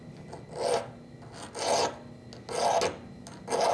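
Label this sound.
file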